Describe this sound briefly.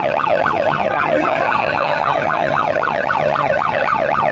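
Siren wailing in rapid rising-and-falling sweeps, several overlapping, cut through by short, high, steady whistle blasts.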